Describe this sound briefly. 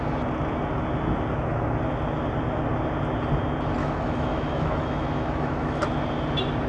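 Parked fire engine's diesel engine idling steadily, with a few short sharp knocks.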